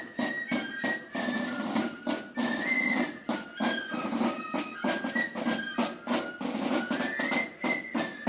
Hawick, Scottish Borders, UK - Hawick Common Riding - Drum & Fife Recording
The Hawick Common Riding festival celebrates the capture of an English Flag in 1514 by the youth of Hawick at a place called Hornshole, as well as the ancient custom of riding the marches or boundaries of the common land. The day begins at 6am with the Drum & Fife band setting out past the Church, playing loudly to "rouse the town". This is the sound of the situation as they passed us beside the Church. There is a nice acoustic, because the sounds of the band passing reflect off the walls of the buildings opposite the church. Recorded with Naiant X-X mics with little windjammers on them, held about a foot apart.